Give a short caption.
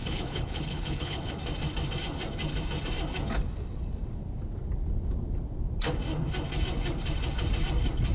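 1981 Jeep CJ-7's engine running steadily just after its first start in months.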